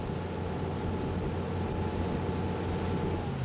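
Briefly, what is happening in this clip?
A wakeboard tow boat's engine running steadily over the churn of its wake, with wind on the microphone.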